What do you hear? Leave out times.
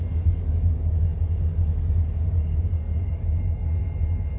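Diesel locomotives, EMD GP40-series, rumbling in a steady deep drone, with faint steady high-pitched tones above it.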